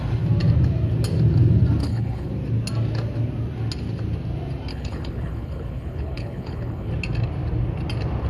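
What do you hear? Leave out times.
Irregular sharp metallic clicks and clinks from a jaw puller being worked on a car AC compressor's clutch plate, over a steady low rumble.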